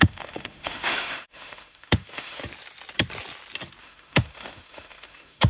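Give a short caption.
A long-handled digging tool striking into soil and the base of a bamboo shoot.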